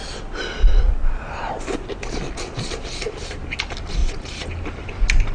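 Close-miked eating: chewing and mouth noises, with short clicks and scrapes of a spoon against a bowl.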